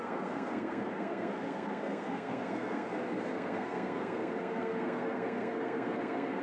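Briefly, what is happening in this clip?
Onboard running sound of a JR Kyushu 103 series 1500-subseries motor car, MoHa 102-1506, under way: a steady, loud rumble of wheels and MT55 traction motors with a faint motor hum.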